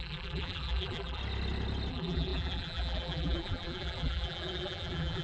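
Powertrac 434 DS tractor's diesel engine running steadily under load as it drags a rear earth leveler blade full of soil. A steady high-pitched squeal runs over the engine.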